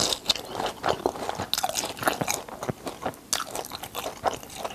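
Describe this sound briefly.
Crisp fried churro being bitten and chewed close to the microphone: repeated crunching with wet chewing in between.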